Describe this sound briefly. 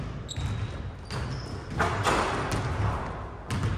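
Basketballs bouncing on a hardwood gym floor, with short high sneaker squeaks and knocks as players jump and dunk, echoing in a large hall.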